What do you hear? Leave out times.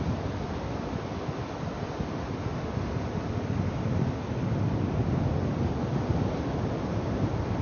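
Ocean surf breaking on a sandy beach.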